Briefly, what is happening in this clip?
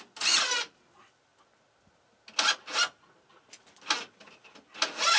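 Cordless DeWalt driver running screws into wooden shelf framing.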